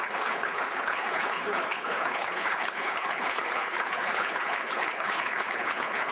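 Audience applauding: a room of many people clapping at a steady, even level.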